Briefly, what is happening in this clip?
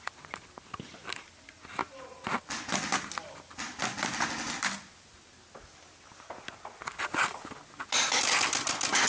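Paintball markers firing single shots and short strings.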